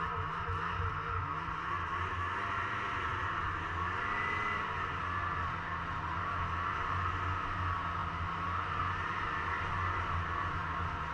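Snowmobile engine running steadily under way as the sled travels along a snowy trail, its pitch wavering slightly up and down.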